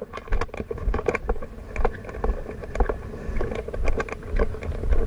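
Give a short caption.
Footsteps of a hiker walking down a stony, gravelly mountain trail.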